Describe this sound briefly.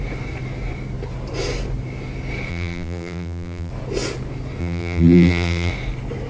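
A person eating fried chicken and rice with chopsticks: chewing and breathing through the nose.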